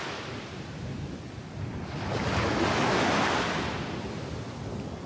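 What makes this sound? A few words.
rushing noise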